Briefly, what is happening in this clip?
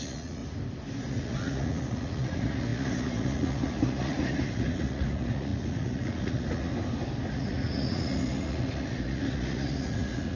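Double-stack intermodal well cars rolling past: a steady low rumble of steel wheels on rail.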